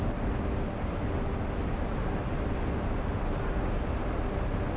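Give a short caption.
Steady, low rushing roar of Jog Falls on the Sharavati River in heavy flood, the water plunging into the gorge without let-up.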